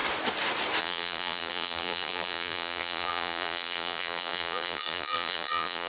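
Knife cutting and scraping meat off a frozen cow's head: a quick run of short rasping strokes, then three sharp, ringing clicks a little after four and a half seconds in.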